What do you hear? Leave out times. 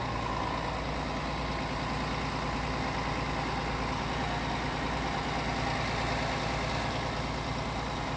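Scania R tractor unit's diesel engine idling steadily.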